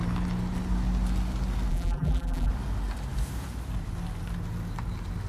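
Wind buffeting the camera's microphone: a loud, low, uneven rumble with no let-up.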